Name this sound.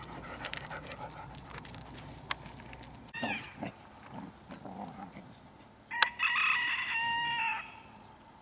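rooster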